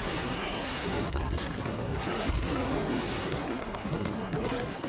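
Fireworks going off without a break: loud, dense crackling and booming bursts, with a short falling whistle a little under a second in.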